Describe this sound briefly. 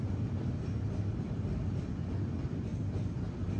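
Freight wagons rolling past on the rails behind the locomotives: a steady low rumble of wheels on track.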